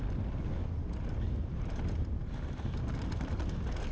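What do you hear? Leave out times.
Wind buffeting the microphone of a camera on a mountain bike running downhill at speed, over the noise of tyres rolling on dirt and gravel trail. Scattered knocks and rattles come from the bike on rough ground.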